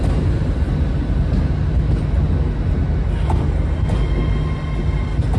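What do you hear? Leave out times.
LNER Azuma passenger train rolling slowly past along the platform: a steady low rumble from its bogies, with wheels clicking over rail joints and a few brief faint high-pitched squeals.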